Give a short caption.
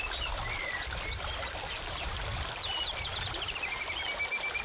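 Shallow stream running over rocks, a steady rush of water, with many birds chirping and whistling over it, including a quick trilled series.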